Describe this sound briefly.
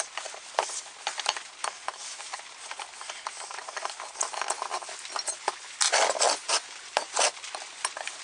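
Rusty metal parts of a Game Junior #1 camp stove being handled and worked with a screwdriver.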